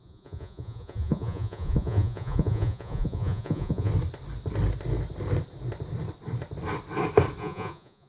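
Serrated bread knife sawing back and forth through the crust of a spelt wholemeal loaf on a wooden board, stroke after stroke, stopping about eight seconds in as the slice comes away. The crust is crisp enough to be heard under the blade.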